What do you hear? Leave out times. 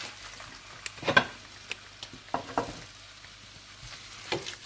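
A spoon scraping potato and fenugreek curry out of a wok and serving it into a bowl: a few short scrapes and knocks.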